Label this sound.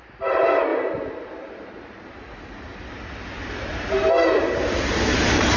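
train horn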